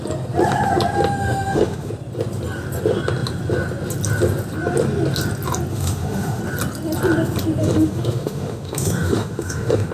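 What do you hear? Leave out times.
Crunching and chewing of pieces of baked clay pot: many short, irregular crunches.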